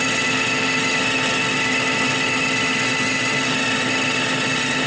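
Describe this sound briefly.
Colchester Bantam metal lathe running with a steady gear whine and hiss while it takes a final finishing cut on a brass bar.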